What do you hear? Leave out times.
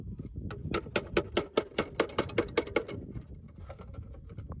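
Quick, sharp metal taps from a blade being struck with a hand-held stone to cut open the top of an old tin can.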